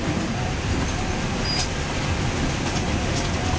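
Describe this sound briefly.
Steady road noise inside a vehicle's cab driving a wet, rough road: a low rumble of engine and tyres, with scattered small rattles and clicks.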